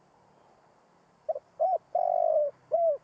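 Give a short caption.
Spotted dove cooing.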